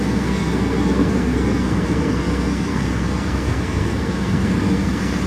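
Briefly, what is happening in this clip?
Diesel engine of a 100-ton mobile crane running steadily, a low even hum, while the crane holds a large steel water tank suspended on its hook.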